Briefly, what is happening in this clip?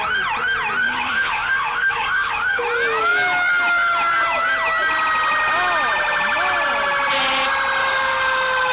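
Several fire-truck sirens sounding at once, close and very loud.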